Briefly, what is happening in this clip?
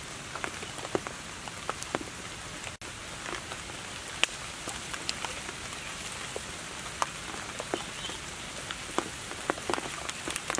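Steady rain pattering on forest leaves, with scattered louder drips.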